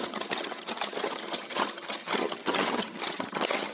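Plastic courier mailer bag crinkling and crackling as it is handled and pulled open by hand.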